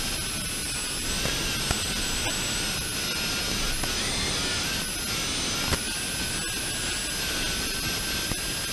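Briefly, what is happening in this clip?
FPV quadcopter's electric motors and propellers whining at flying throttle over a steady hiss, the pitch wavering slightly as the throttle changes.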